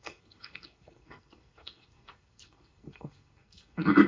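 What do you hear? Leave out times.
Close-miked chewing of prawn meat: faint wet mouth clicks and smacks.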